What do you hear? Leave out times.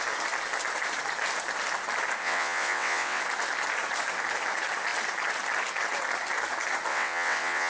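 Audience applauding steadily in a hall, a dense, even clapping that keeps going at the close of a percussion performance.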